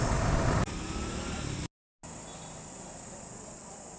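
Motorcycle riding noise, the engine with wind rushing over the helmet microphone, cut off abruptly under a second in. After a brief total dropout there is only a much quieter, steady background hum.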